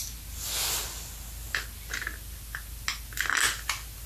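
A few light metal clicks from a hand ratchet and socket being worked on a bolt, with a louder clatter of clicks about three and a half seconds in.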